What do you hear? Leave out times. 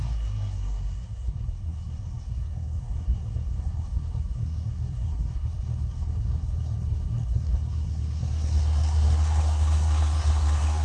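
Dodge Viper V10 engine cold-starting.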